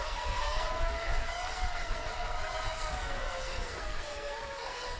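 FPV racing quadcopter's brushless motors and propellers buzzing in flight, a wavering whine whose pitch shifts with throttle and sags slightly about three and a half seconds in.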